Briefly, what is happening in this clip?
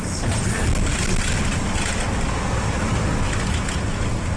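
Hyundai New Super Aerocity city bus driving on the road, its engine and road noise heard from inside the cabin as a steady low rumble.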